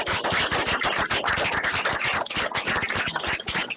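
Audience applauding, with loud, dense clapping.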